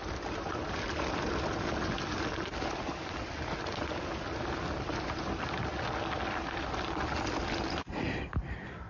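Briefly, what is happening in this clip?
Steady rushing of wind and tyre noise from a mountain bike being ridden, with a few sharp clicks.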